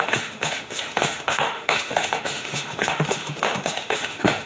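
Thick semolina batter being stirred by hand in a mixing bowl, the utensil knocking and clacking irregularly against the bowl's sides, a few taps a second.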